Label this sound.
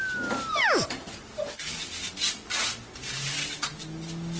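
whistle, float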